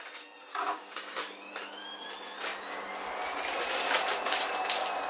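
Hoover washing machine with a thump about half a second in, then its motor whining as it climbs steadily in pitch and grows louder: the drum speeding up into a spin.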